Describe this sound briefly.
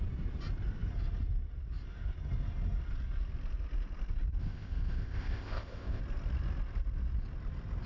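New Holland T6.160 tractor's diesel engine running under load while pulling a reversible plough through the soil.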